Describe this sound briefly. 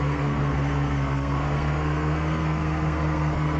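Oliver 880 tractor's six-cylinder engine running steadily under load while pulling a grain drill, heard close up, its pitch holding nearly even with small dips.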